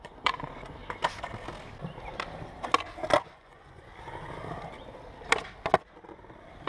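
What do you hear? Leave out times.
Skateboard wheels rolling on smooth concrete, the rumble swelling and fading, broken by sharp clacks of the board's tail popping and the board landing.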